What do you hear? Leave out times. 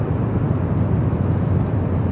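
Steady low rumble of distant engines, even and unbroken.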